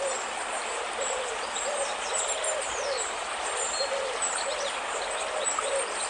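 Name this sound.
animal call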